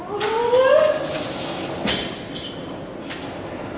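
Solo female voice in contemporary extended technique, a wavering pitched tone sliding upward with a cat-like quality, then breathy noise. Two sharp clicks cut in, about two seconds in and again about three seconds in.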